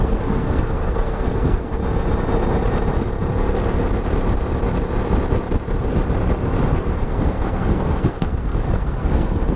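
Wind buffeting the microphone of a BMW C650 GT maxi-scooter riding at steady road speed, with the scooter's engine running underneath as a steady drone.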